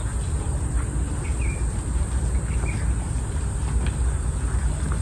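Steady high-pitched drone of insects, with a few short bird chirps and a low rumble underneath.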